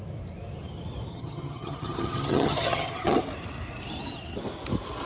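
Traxxas Bigfoot electric RC monster trucks driving over rough ground, with tyre noise and a faint high electric-motor whine. Two sharp knocks come a little after two and a half and about three seconds in.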